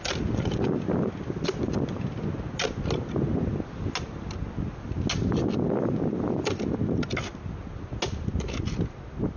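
Metal spade digging into woodland earth: a sharp scrape each time the blade is driven in, roughly once a second, with soil crumbling and rustling as it is levered out and dumped on the pile.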